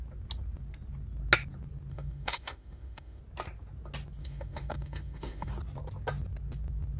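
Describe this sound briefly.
Metal clicks and taps of steel cam gears being handled and slid onto their shafts in the timing case of a 1928 Harley-Davidson JH two-cam engine.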